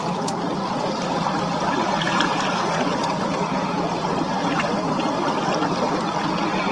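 Steady rushing background noise with a few faint ticks.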